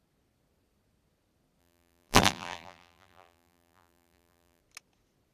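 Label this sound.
revolver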